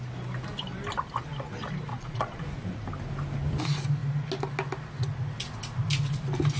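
Milk poured into a glass mug at the start, then clicks, taps and rustles of a plastic protein-powder tub being handled and opened, with a sharp click near the end the loudest. A steady low hum runs underneath.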